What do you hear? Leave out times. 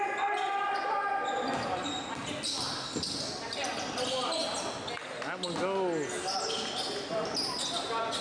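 Live basketball play in an echoing gymnasium: a basketball dribbling and bouncing on the hardwood floor with many short knocks, under steady shouting from players and onlookers.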